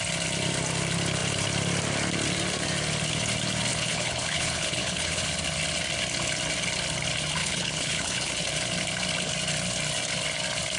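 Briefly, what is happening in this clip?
Steady running and trickling water in a small koi and goldfish pond.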